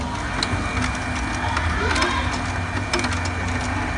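HP Color LaserJet Pro MFP M177fw laser printer initializing after power-on: its motors and gears run with a steady whir. A higher tone sets in about half a second in, with a few scattered clicks.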